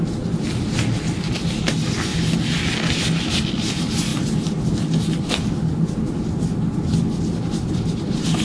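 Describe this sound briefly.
Disposable exam gloves and a disposable isolation gown rustling as the gloves are pulled on and stretched over the gown's cuffs, with a few sharp little snaps, over a steady low hum.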